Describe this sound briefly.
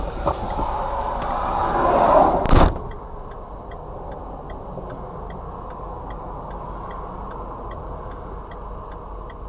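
Heard from inside a car: a couple of knocks, a rising rush of noise.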